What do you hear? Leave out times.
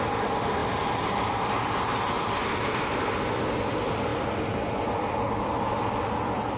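Boeing 737-800 with CFM56 engines, a loud, steady engine noise as the jet rolls out along the runway after touchdown.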